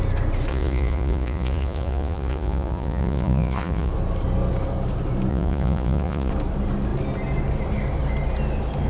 Poznan, at Rusalka lake - air pockets
lots of air pockets bursting on the surface of the lake.
Poznań, Poland, 27 June 2015